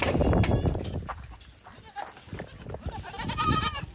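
Goats bleating: a loud bleat about half a second in, and a longer, wavering bleat about three seconds in.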